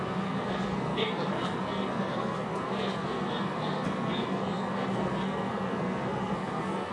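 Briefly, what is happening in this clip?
Running noise inside the passenger car of a JR West 223 series 2000 electric train at speed: a steady rumble of wheels on rail with a steady humming tone.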